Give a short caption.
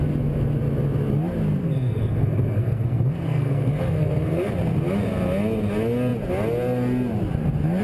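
Arctic Cat ZR 600 snowmobile's two-stroke engine under way, its pitch rising and falling over and over as the throttle is worked.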